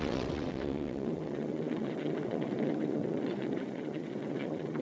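Missile launch: a sudden blast, then the rocket motor's roar with crackling for about five seconds, easing off near the end.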